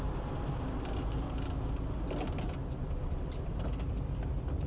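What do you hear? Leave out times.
1968 VW Type 3 Fastback's air-cooled flat-four engine, heard from inside the cabin while driving.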